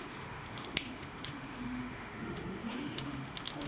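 Small steel cable hardware, a turnbuckle with its hook and the cable-loop bracket, clinking as it is handled. A few irregular sharp metallic clicks, bunched together near the end.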